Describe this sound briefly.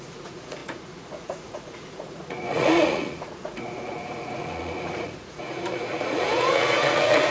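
Singer sewing machine motor spinning fast to wind a bobbin.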